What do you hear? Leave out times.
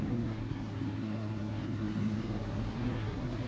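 Offshore racing powerboats running at speed, a steady engine drone whose pitch wavers slightly.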